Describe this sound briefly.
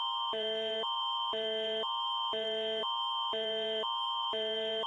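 Canadian Alert Ready attention signal.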